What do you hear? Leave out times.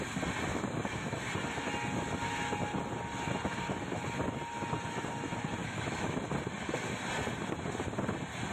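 Express passenger train running at speed, heard from an open door or window of a coach: a steady rush of wheels on the rails mixed with wind on the microphone.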